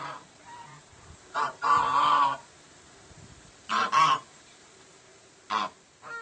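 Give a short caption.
White Chinese geese honking loudly in repeated bouts of calls.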